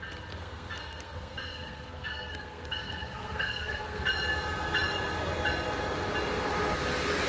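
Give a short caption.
Amtrak Pacific Surfliner train led by a Siemens SC-44 Charger diesel-electric locomotive approaching and passing close by.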